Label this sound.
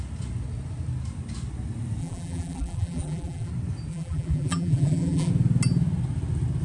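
road traffic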